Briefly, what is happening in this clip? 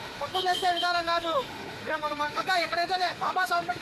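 A man speaking Telugu in a raised voice into a microphone, with only short pauses between phrases.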